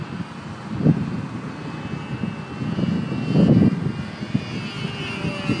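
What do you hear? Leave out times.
Distant engine of a radio-controlled model airplane, a thin whine that drifts up and down in pitch as the plane passes overhead.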